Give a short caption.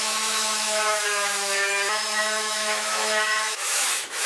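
Random orbital sander running on a hardwood cabinet frame.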